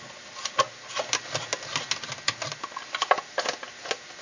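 Screwdriver backing the corner screws out of a Bird 43 wattmeter's metal case: irregular small clicks and ticks of the blade and screws on the metal.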